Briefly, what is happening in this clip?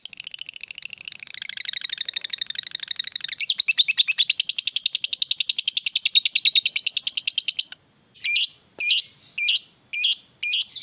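Lovebird ngekek.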